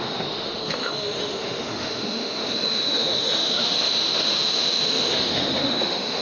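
Gauge One model train rolling past on the next track, its wheels running on the rails with a high steady whine that swells as it comes close and fades again near the end. A few light clicks sound in the first second.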